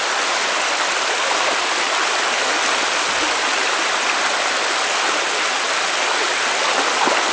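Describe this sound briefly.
Shallow stream rushing steadily over rocks and a low stone weir, a continuous hiss of moving water.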